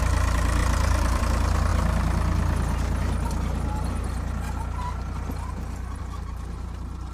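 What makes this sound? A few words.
tractor engine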